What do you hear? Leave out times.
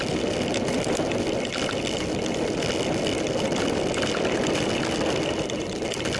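Mountain bike riding fast over a rough forest dirt trail, heard through a handlebar-mounted camera: steady tyre and trail noise with frequent rattles and knocks from bumps.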